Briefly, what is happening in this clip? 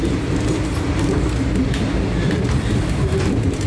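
Toronto Rocket subway train running at speed, heard from inside the car: a steady low rumble of wheels on rail and car-body noise, with faint clicks and rattles.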